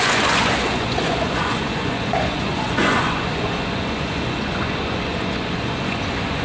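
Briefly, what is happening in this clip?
A person plunging into a swimming pool.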